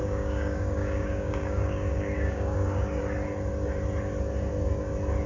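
Steady hum of a laptop's cooling fan with several constant tones over a low rumble, the computer working hard while Visual Studio creates a project.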